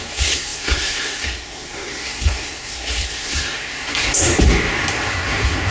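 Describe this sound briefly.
Soft footsteps on a hard floor in a small, bare room, with scattered clicks and knocks.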